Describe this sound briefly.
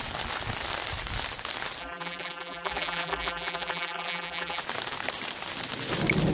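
Heavy rain of a summer thunderstorm falling steadily and pattering on surfaces.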